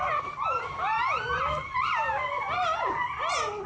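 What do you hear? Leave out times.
About two-week-old puppies whining and squealing in a quick run of high, wavering cries that rise and fall in pitch, sometimes overlapping.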